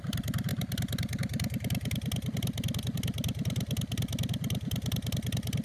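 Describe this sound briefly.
2008 Big Dog Pitbull chopper's 117 cubic inch S&S V-twin engine idling, with a steady, even exhaust pulse.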